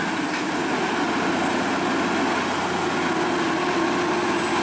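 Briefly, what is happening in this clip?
Scania R580 heavy truck's V8 diesel engine running as the tractor unit pulls a low-loader carrying a heavy tracked excavator, with a thin high whine over the engine noise.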